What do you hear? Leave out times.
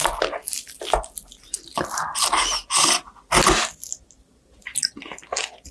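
Crisp tart pastry shell crunching and crackling as a strawberry tart is cut with a cake server and a slice is pried out, close-miked. The crunches come in irregular bursts.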